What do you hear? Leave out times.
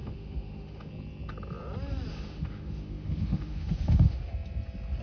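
Boat engine running steadily under a low rumble.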